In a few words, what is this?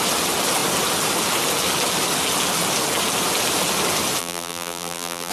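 rain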